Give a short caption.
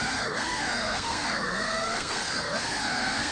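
GEPRC Cinelog 35 FPV cinewhoop's brushless motors and ducted propellers whining, the pitch rising and falling constantly with throttle during fast indoor flying.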